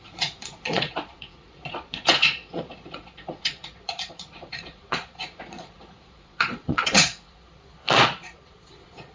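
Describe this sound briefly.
Irregular metallic clicks, knocks and short rattles of a chainsaw's bar and chain being handled and fitted.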